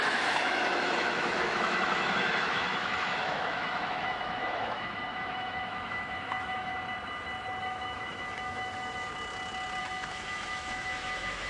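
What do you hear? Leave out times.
Dutch level-crossing warning bells ringing rapidly and steadily while an NS Mat '64 (Plan V) electric train passes.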